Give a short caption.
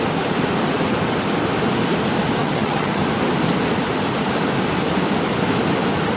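Steady rushing of a fast, rocky white-water mountain stream.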